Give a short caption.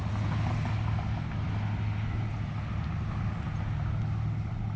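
Street traffic with wind on the microphone.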